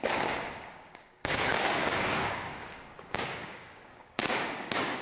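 Aerial fireworks going off: about six sharp bangs at uneven intervals, each trailing off slowly before the next.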